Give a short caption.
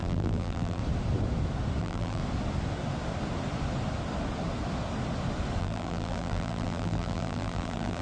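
Steady rush of heavy white water pouring from dam spillway gates down a rocky gorge.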